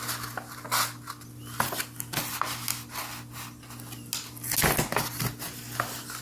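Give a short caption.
Paper rustling and crinkling in irregular bursts as a folded paper strip is handled and creased, with sticky tape being pulled and pressed onto it.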